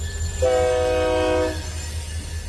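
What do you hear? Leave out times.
Diesel locomotive air horn sounding four blasts in the grade-crossing pattern, long, long, short, long, over the steady rumble of the two EMD units' diesel engines. After the horn, the wheels squeal in thin high tones as the locomotives and the following cars roll past.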